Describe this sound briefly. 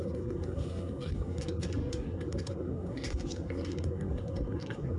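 Cat crunching dry kibble from a bowl.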